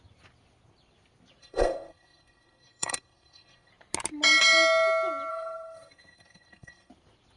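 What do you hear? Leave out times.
Mostly quiet, broken by a few separate knocks.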